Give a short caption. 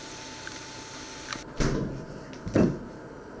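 Kitchen handling noises.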